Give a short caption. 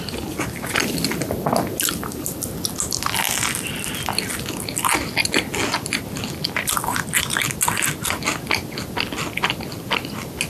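Close-miked chewing and biting of a croffle: the crisp, flaky croissant-waffle crust crackles and crunches in many irregular sharp bites and chews.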